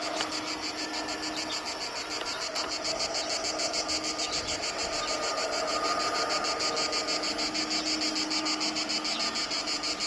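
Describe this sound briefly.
Insects buzzing in a fast, steady, high-pitched pulse, over a faint low hum from an Airbus A330-200's jet engines as it slows on the runway.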